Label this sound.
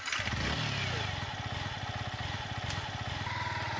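motorcycle engine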